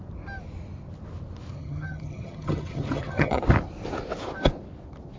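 Geese honking, short faint hooked calls repeating every second or two, over a low wind rumble. A few loud knocks about two and a half to four and a half seconds in.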